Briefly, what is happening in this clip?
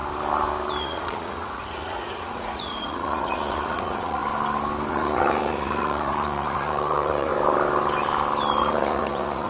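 Distant helicopter flying over on an aerial spraying run, giving a steady droning hum that swells and fades as it passes.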